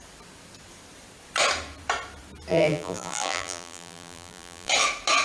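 A kitchen utensil clinking and scraping against a small saucepan as cream is scooped out onto a cake. A handful of short, sharp clinks come through, the loudest about one and a half seconds in and a cluster near the end.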